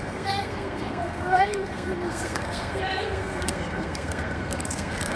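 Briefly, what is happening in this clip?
Railway station platform ambience.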